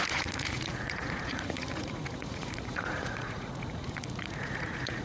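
Handling noise of the recording phone with its lens covered: a loud rustle at the start that dies away within half a second, then scattered light clicks and crackles.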